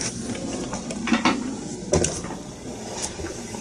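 A few sharp clicks and knocks with light rustling as a hand handles a laptop on a wooden desk; the loudest knock comes about two seconds in.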